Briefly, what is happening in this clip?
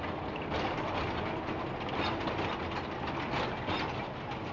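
Rebuilt Motor Rail 'Tin Turtle' two-foot-gauge locomotive running along the track: steady engine noise, with irregular clicks and clanks from the wheels and running gear over the rails.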